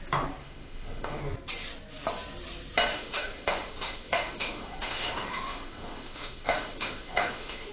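A steel spatula stirring grated coconut around a metal kadai. From about two seconds in come quick, repeated scrapes and knocks of the spatula against the pan, about three a second.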